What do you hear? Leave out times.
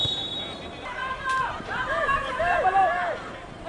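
Referee's whistle blown for the kickoff.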